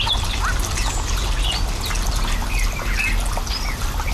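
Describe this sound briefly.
Small songbirds chirping: many short, high calls scattered throughout.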